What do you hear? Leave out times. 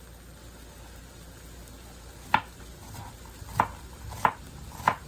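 Kitchen knife chopping a red onion on a wooden cutting board: a few scattered cuts.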